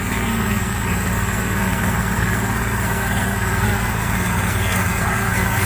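A steady, low engine hum, as of a motor idling, holding an even level throughout, with a couple of faint crinkles of a plastic sheet being moved near the end.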